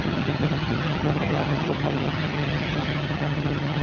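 Steady low rumble of engine and road noise from a moving vehicle, heard on board, with a few faint clicks.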